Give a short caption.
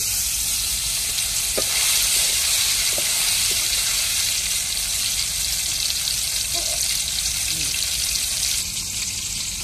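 Masala-coated soya chunks deep-frying in hot oil in an aluminium pan.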